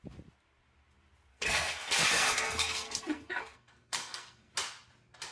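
A loud crash lasting about two seconds, followed by a run of sharp bangs about half a second apart.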